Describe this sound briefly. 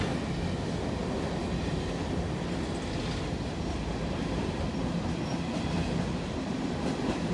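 Empty open-top coal cars of a freight train rolling past, with steady wheel-on-rail clatter.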